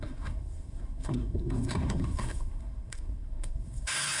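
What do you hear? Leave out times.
Power tools working a cast aluminum bar.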